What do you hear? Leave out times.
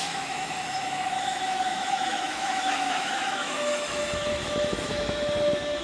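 Hamburg S-Bahn electric train pulling into a station and braking to a stop.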